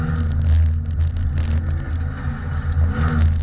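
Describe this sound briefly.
Compact dirt-track race car's engine running hard, heard from inside the cockpit, its pitch rising and falling through the laps, with many sharp knocks and rattles throughout.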